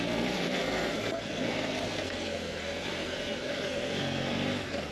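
BMW F800GS parallel-twin engine running at low, fairly steady revs, its pitch shifting slightly, with a single brief click about a second in.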